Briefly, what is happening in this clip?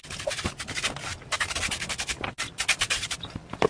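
Brush and rag rubbing stain into the rough surface of a cast-cement planter.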